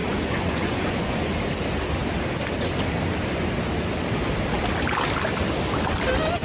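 Steady rush of a flowing river, with a few short high chirps over it.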